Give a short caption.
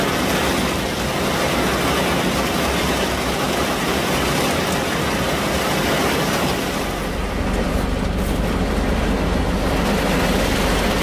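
Steady rain falling on a car's roof and glass, heard from inside the car.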